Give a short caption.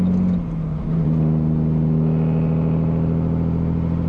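Peterbilt 379's straight-piped Cummins diesel pulling at highway speed: a steady, loud, deep exhaust note.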